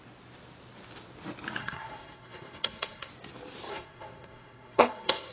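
Bread machine's metal baking pan being handled and turned over to tip out the risen dough: a few light taps around the middle, then two sharp knocks about a second before the end.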